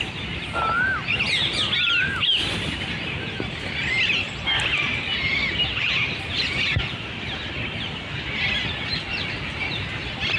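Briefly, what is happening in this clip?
Many birds chirping and calling in overlapping short high chirps.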